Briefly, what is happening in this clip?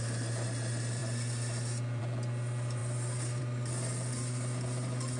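Piaggio Ape 50 three-wheeler's small two-stroke single-cylinder engine running at a steady, unchanging pitch while driving.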